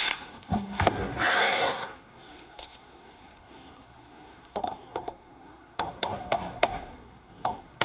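Hammer striking a punch to stake the new CV axle nut into the axle shaft's groove, locking the nut in place: a series of sharp metallic taps, with a short rushing noise about one and a half seconds in.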